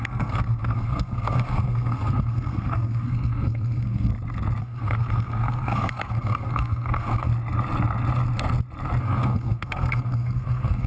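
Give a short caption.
Cyclocross bike racing over a dirt and sand course, heard through the bike's onboard camera: a steady low rumble of wind and tyres, with frequent small knocks and rattles from the bumps.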